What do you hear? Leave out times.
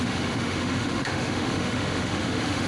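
A steady rushing hum throughout, with a few light knocks of a wooden spatula against a stainless steel pot as chicken adobo is stirred.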